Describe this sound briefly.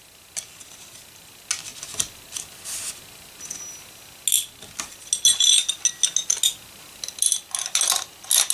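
Cordless drill driving the neck-plate screws into a bass guitar body, bolting the neck on.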